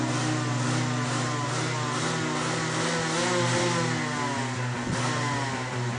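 Two-stroke kart engine running on the stand, revved up and down again and again.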